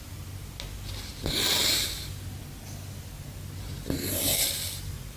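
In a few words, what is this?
thread through fabric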